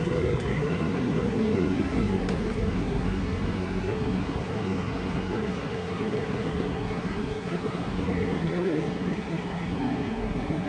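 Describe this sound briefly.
Alexander Dennis Enviro400 double-decker bus heard from the upper deck while driving: a steady low engine drone with a whine that rises and falls in pitch several times as the bus speeds up and slows.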